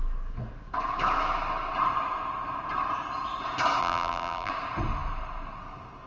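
Racquetball rally: sharp hits of the rubber ball off racquets and the court walls, each ringing in the enclosed court. There are several hits about a second in, another near four seconds and one at five, and the ringing fades toward the end.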